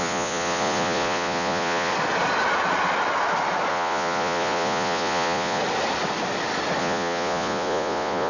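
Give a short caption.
Freight train of covered hopper wagons hauled by a BB 27000-class electric locomotive running past close by.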